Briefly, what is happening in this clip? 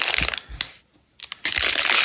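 A Magic: The Gathering booster pack's plastic wrapper being torn open and crinkled, in two bouts.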